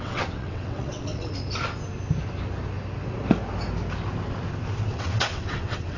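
Steel shovels scraping and knocking into a wet heap of gravel, sand and cement as concrete is mixed by hand: a few sharp strokes a second or two apart, over a steady low hum.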